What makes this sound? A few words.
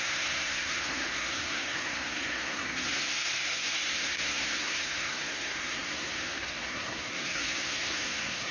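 sizzling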